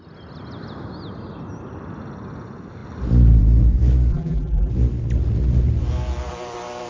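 Nature sounds that follow the pictures: faint insect chirping at first, then a loud low hum of a hovering hummingbird's wings from about two and a half seconds in, then a bee buzzing near the end.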